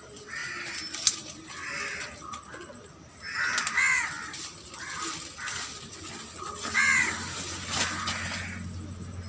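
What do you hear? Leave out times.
Crows cawing repeatedly, about a dozen harsh caws in ones and twos.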